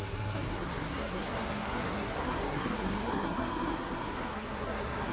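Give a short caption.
Slow road traffic: cars and a minivan driving past close by, a steady mix of engine hum and tyre noise.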